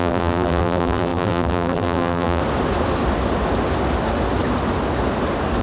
Soundscapes > Nature
A recording of a heavy shower from an open window.
heavy, open, Rain, rersidential, shower, window